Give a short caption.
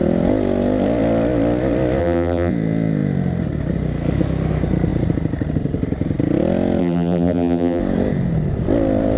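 Enduro motorcycle engine heard from a helmet-mounted camera, revving up and dropping back again and again as the rider works the throttle and gears over a dirt track, with clatter and knocks from the bike over the ground.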